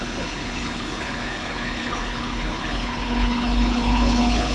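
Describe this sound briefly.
ICE 3 high-speed electric trainset pulling out.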